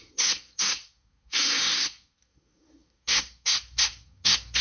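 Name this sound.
spray can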